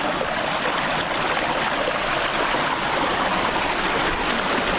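Waterfall stream rushing over rocks: a loud, steady rush of water.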